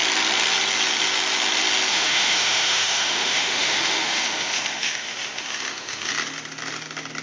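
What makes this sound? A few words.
angle grinder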